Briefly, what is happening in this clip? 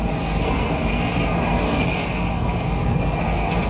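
Steady drone of a tour boat's engine running under way, heard from its deck.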